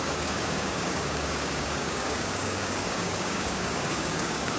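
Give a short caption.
Steady rain falling, an even loud hiss with no breaks.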